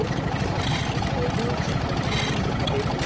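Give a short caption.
An old single-cylinder horizontal stationary engine with a large flywheel, running steadily: a fast low pulsing.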